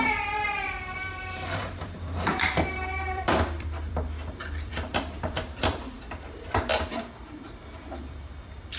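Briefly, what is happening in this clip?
Kitchen sink tap running while canned jackfruit is drained and rinsed, with scattered sharp knocks and clanks.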